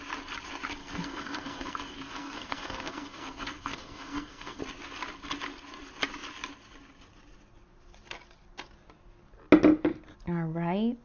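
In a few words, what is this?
paper slips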